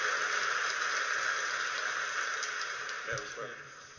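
Large audience applauding, a dense even clatter of many hands that fades away over the last second or so.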